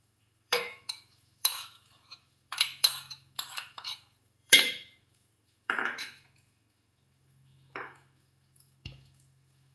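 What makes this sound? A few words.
pan and jar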